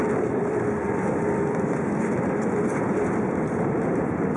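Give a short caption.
Cabin noise of an Airbus A319 rolling on the ground after landing.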